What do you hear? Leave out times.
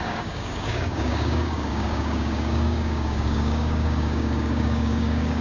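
Heavy off-road trial truck's diesel engine running hard under load as the truck climbs out of a sand pit.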